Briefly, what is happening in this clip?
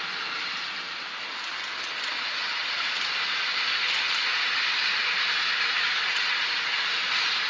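Freight train of flat wagons rolling past.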